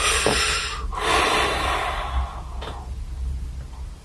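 A person's faint breath in and out: a short hissing intake, then a longer sigh lasting about two seconds.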